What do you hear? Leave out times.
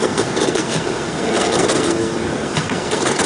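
Fineliner pen nib scratching on sketchbook paper in quick short strokes.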